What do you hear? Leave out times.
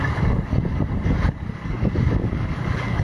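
Small boat with a 40 hp outboard motor under way in rough sea: engine running under the steady rush of wind buffeting the microphone and water splashing against the hull.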